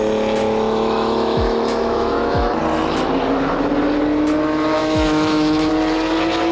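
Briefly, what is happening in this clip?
Sports car engines accelerating hard down a racetrack straight.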